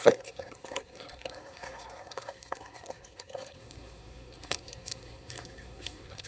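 Dogs eating a raw-food meal from their bowls: wet chewing and biting with many small scattered clicks, and one sharp knock just after the start.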